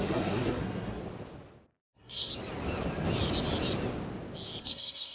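Surf washing in with birds chirping. A wave swells and fades, the sound cuts out briefly about one and a half seconds in, then the surf picks up again with repeated short, high bird chirps.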